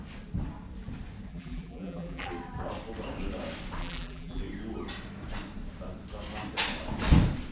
ringo - cafe ambience, gone
Ringo Cafe, saturday early afternoon, cafe ambience, almost intimate sounds of a place that will have gone missing soon.
(Sony PCM D50, DPA4060)